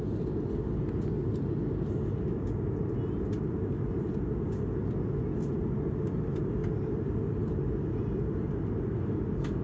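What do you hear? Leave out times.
Steady low rumble of an Airbus A220-300 in flight, heard inside the cabin from a rear window seat: the Pratt & Whitney PW1000G-family geared turbofans and the rush of air along the fuselage. It holds an even level throughout, with a few faint ticks over the top.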